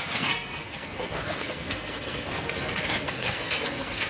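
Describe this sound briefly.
Track-renewal train at work: a steady machinery noise with frequent irregular clanks and knocks as concrete sleepers are handled and laid under the rails.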